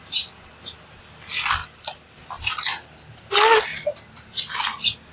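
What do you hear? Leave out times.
Two small dogs play-fighting: scattered scuffling and biting sounds.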